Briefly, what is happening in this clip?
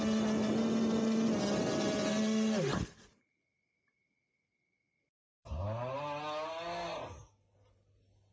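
FPV quadcopter's brushless motors and three-blade propellers whining loudly right next to the on-board camera, the pitch rising and falling with the throttle. The whine cuts off suddenly.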